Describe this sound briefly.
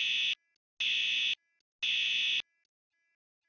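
Fire alarm sounding loud, high-pitched beeps in the temporal-three evacuation pattern.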